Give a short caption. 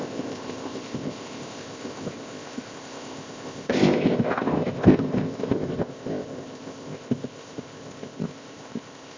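Steady rain with thunder.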